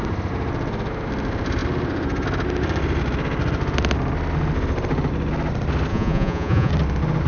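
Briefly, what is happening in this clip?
Automatic car wash heard from inside the car's cabin: a steady, loud low rumble of the wash machinery, with water and equipment drumming on the body.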